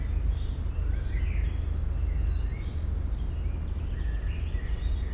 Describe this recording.
screams and other voices of peacocks, birds, wind through tree crowns ... sonic research of peacock voices at their double caging site - island as first, metallic pavilion as second